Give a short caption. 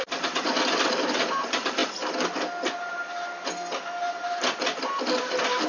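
Stepper motors of a Trinity Labs Aluminatus 3D printer, which drives its axes with lead screws instead of belts, whining as the print head lays down infill.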